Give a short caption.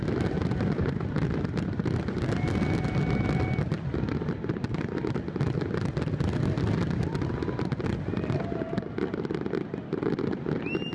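Fireworks finale barrage.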